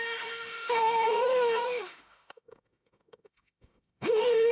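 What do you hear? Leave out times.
Small edge router cutting 10 mm plywood to a template.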